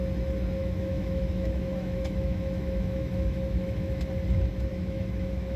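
Jet airliner cabin noise while taxiing: a steady low rumble from the engines at taxi power, with ventilation hiss and a constant mid-pitched hum.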